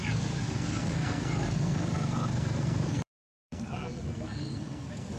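Steady low rumble with short high chirps and squeaks scattered over it; the sound drops out completely for about half a second a little before the end.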